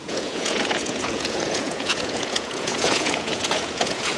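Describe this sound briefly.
Small waves breaking and washing over a cobble-and-pebble beach, with stones clicking and rattling throughout.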